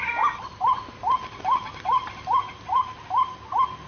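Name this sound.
waterhen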